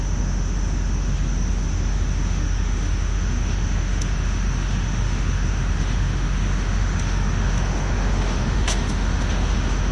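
A steady chorus of crickets, one continuous high-pitched trill, over a low background rumble, with a sharp click about nine seconds in.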